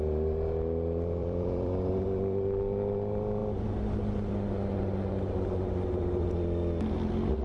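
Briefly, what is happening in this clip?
Sport motorcycle's engine running under way.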